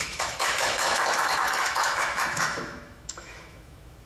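Several people applauding, a rapid patter of hand claps that starts just after the beginning and dies away about three seconds in, followed by one stray click.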